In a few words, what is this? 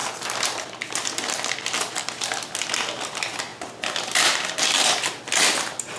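packaging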